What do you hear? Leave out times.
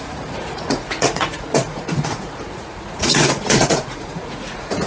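Knocks and clatters of a road-case half, plywood panels with aluminium edging, being picked up, carried and set onto the matching lower case.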